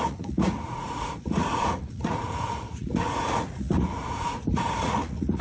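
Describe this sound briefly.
Scope-ring lapping bar being worked back and forth inside the rings with abrasive lapping compound.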